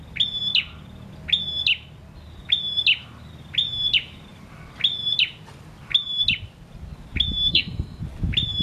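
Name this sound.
tailorbird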